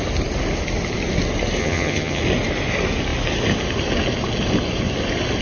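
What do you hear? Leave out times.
Steady outdoor background noise, a hiss of wind and water.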